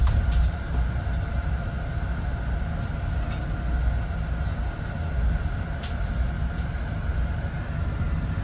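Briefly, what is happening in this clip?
Inside a moving electric city bus: the steady low rumble of the ride, with small rattles and clicks.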